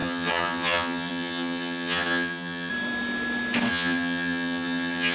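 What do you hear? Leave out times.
MIG welder laying a row of short tack welds on thin MGB front-valance sheet steel.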